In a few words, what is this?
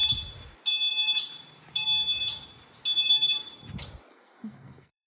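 reverse beeper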